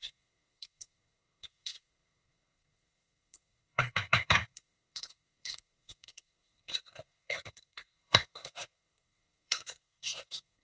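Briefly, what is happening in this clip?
Scattered short clinks and scrapes of a utensil against a metal can and a bowl as chipotle peppers in adobo sauce are taken from the can.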